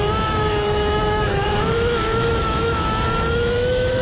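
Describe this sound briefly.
Micro sprint car's motorcycle engine heard from on board at racing speed, its pitch climbing and holding down each straight and dropping briefly as the throttle comes off for the turns, several times over.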